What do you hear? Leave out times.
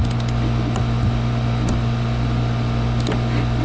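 Irregular clicking of a computer mouse and keyboard, a dozen or so sharp clicks at uneven spacing, over a steady low electrical hum.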